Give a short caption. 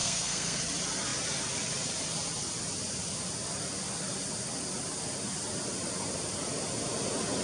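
Steady engine noise from a motor vehicle.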